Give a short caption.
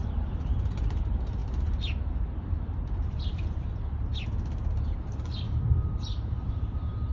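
Small songbird chip calls.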